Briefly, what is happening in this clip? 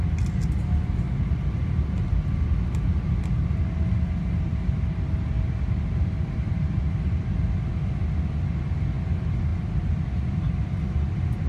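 Boeing 777-300ER cabin noise in the climb after takeoff: a steady low rumble of engines and rushing air heard inside the cabin. Faint steady whining tones sit above it.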